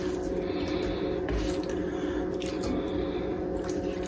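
Raw pork steaks being lifted with kitchen tongs and laid into a multi-cooker's inner pot: quiet handling sounds, with one short knock about one and a half seconds in, over a faint steady hum.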